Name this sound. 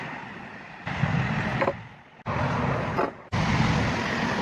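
knocks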